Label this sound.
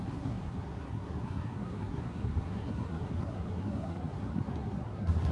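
car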